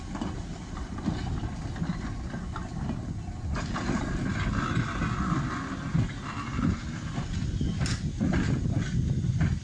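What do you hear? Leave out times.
Blackpool Corporation double-deck electric tram No. 40 rumbling past on its rails, a steady wheel-on-rail noise.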